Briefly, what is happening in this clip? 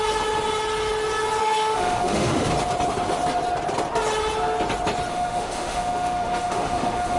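Train horn sounding in long held blasts over the rumble and clatter of a moving train's wheels on the rails.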